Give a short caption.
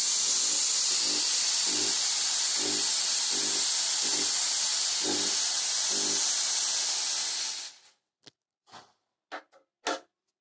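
Antari F-80Z fog machine blasting fog.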